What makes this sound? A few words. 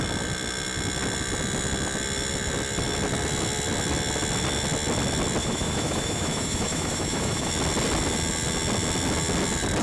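moped engine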